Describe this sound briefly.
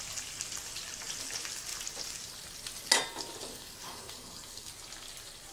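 Pumpkin pieces sizzling in hot oil in a frying pan as a wooden spatula stirs them, with two sharp knocks of the spatula on the pan.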